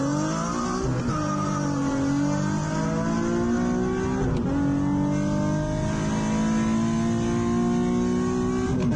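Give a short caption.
Modified Nissan VQ37 V6 at full throttle heard from inside the car.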